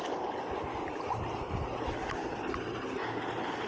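Water splashing and sloshing as a hooked largemouth bass thrashes at the surface and is drawn to the bank. Two short sharp clicks come close together about two and a half seconds in.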